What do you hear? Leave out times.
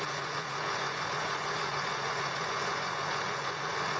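Cummins 8.3 L straight-six diesel of a dump truck running steadily, driving the hydraulic hoist as the dump bed is raised.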